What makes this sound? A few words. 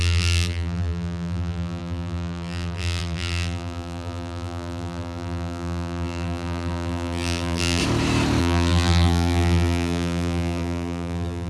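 parrot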